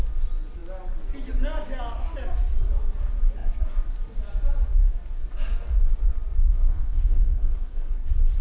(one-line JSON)
{"title": "Shuk ha-Katsavim St, Jerusalem - Suq", "date": "2015-03-20 08:30:00", "description": "The Suq in the Old City of Jerusalem. Early in the morning, most of the stores are still closed but a few merchants have already started working.", "latitude": "31.78", "longitude": "35.23", "altitude": "761", "timezone": "Asia/Hebron"}